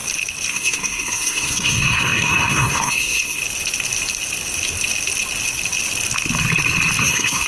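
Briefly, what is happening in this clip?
A scuba diver breathing through a regulator, heard underwater: a hiss on each inhale and a rush of exhaust bubbles on each exhale, about three breaths in all, over a steady faint high hum.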